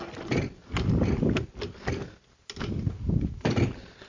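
Antique Millers Falls breast drill cranked by hand: its gears click and rattle in uneven bursts as the bit bores through a wooden block.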